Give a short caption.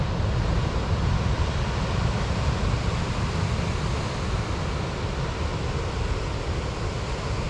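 Surf breaking on a rocky shore, with wind buffeting the microphone, a steady heavy rumble.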